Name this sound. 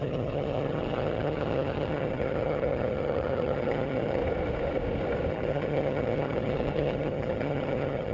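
longboard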